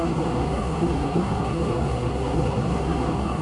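Kitchen range hood exhaust fan running with a steady hum.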